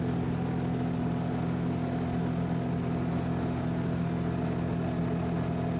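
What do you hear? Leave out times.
Fendt Favorit 612 LSA tractor's diesel engine running steadily under load while it pulls a reversible moldboard plough through the soil.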